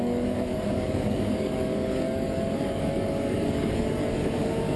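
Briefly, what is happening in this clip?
BMW M3 race car's straight-six engine heard from inside the stripped cabin at racing speed. It revs up through the gears.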